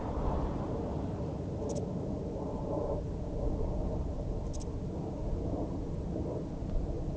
Lacey Ln, Olancha, CA, USA - Owens Lake Ambience: Planes, Insects, Traffic
Metabolic Studio Sonic Division Archives:
Owens Lake Ambience. Sounds of low flying aircraft, insects and traffic from Highway 395. Recorded on Zoom H4N
California, United States, 14 September